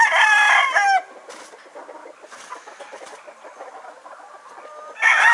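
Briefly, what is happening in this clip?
Chickens in a pen.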